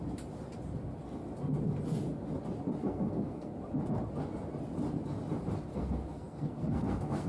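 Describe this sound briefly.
Inside a moving InterCity 125 (Class 43 HST) Mark 3 passenger coach: a steady low rumble of the wheels running on the rails.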